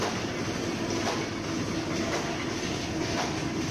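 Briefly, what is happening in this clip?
Paper reel-to-sheet cutting machine running steadily.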